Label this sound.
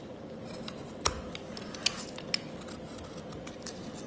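knife whittling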